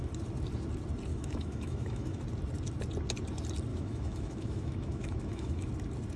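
Corgi puppy licking and lapping whipped cream from a small paper cup, with quick wet clicks and smacks of its tongue against the cup, over a steady low rumble from the car.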